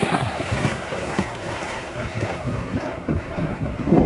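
Wind buffeting the microphone, growing louder near the end, over the scattered splashing of a large dog, a Dogue de Bordeaux, running out through shallow sea water.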